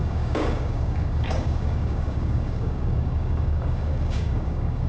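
Steady low engine rumble, with a sharp knock about half a second in and two fainter knocks later.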